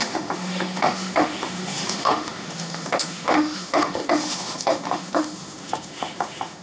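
Hand mixing whole small fish through a thick wet masala paste in a pan, rubbing in the marinade: irregular wet squelches and soft knocks, about three a second, thinning out near the end.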